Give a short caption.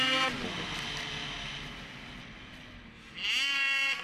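Ski-Doo 600 RS snowmobile's two-stroke engine revving under throttle.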